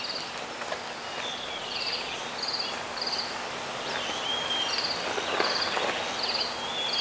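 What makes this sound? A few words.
outdoor ambience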